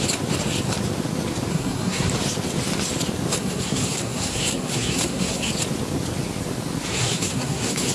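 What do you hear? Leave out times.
Steel crochet hook working wool yarn through stitches.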